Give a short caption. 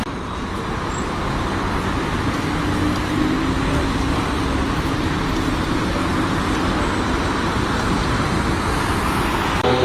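Road traffic on a city street: buses and cars passing, a continuous engine and tyre rumble.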